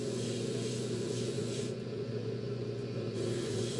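A small electric motor humming steadily, with two long bursts of hissing: the first runs until about one and a half seconds in, the second starts near the end. This is the sound of the pressure cooker's old handle being cleaned.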